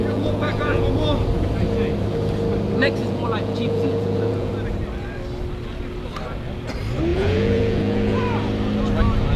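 An engine running at a steady pitch. It drops away about four and a half seconds in, then rises back up to the same steady pitch a couple of seconds later. Faint voices talk over it.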